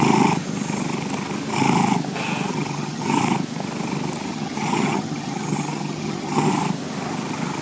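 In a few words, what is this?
cat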